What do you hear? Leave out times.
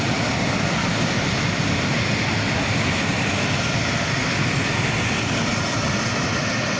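Rhaetian Railway Ge 6/6 I 'Crocodile' electric locomotive passing with a freight train.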